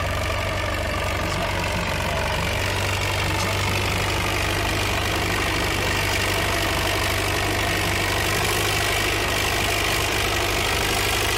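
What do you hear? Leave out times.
Antique tractor engine running hard and steadily as it pulls a weight-transfer sled.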